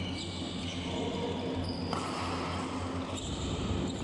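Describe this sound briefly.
Badminton doubles rally: sharp racket hits on the shuttlecock and shoes squeaking on the court floor, over a steady low hum.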